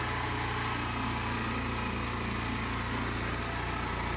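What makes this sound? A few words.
rice transplanter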